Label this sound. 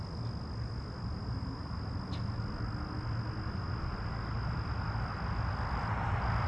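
road traffic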